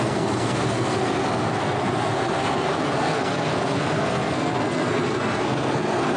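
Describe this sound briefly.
A pack of IMCA Modified dirt-track race cars with V8 engines running hard together at racing speed, a loud, steady engine drone.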